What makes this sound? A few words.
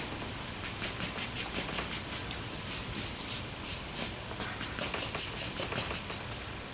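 charcoal drawing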